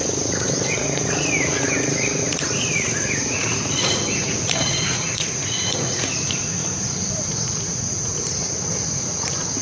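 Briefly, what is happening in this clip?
Steady high-pitched insect drone.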